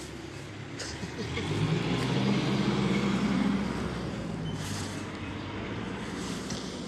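A motor vehicle drives past. Its engine hum builds about one and a half seconds in, is loudest for a couple of seconds, then fades away.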